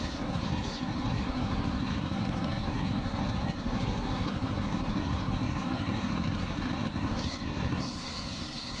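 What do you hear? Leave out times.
Large circular saw, belt-driven by a stationary engine, running steadily while ripping a coconut-palm log into planks. Its sound shifts several times as the blade passes into and out of the wood.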